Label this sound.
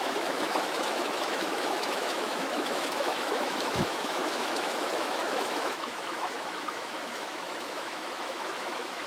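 running water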